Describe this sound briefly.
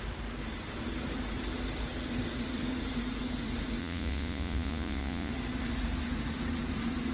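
N gauge Graham Farish Class 66 model locomotive running with a long train of model wagons, a steady motor hum with light clicking of small wheels on the track, growing a little louder as the train passes close.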